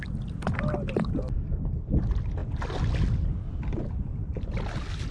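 Kayak on the water: sharp clicks and knocks, and two splashing swashes about two and a half and four and a half seconds in, over a steady low rumble of wind on the microphone.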